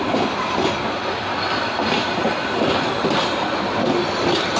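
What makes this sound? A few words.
passenger train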